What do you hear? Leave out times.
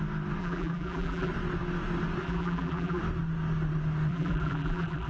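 Ski race boat's engine running flat out at racing speed, a loud steady drone with wind buffeting the open cockpit.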